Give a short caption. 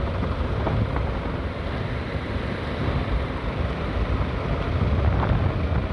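Riding a motorcycle on a rain-wet road.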